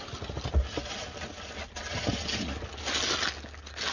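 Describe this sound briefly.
Clear plastic garment bag crinkling and rustling as a packaged shirt is handled.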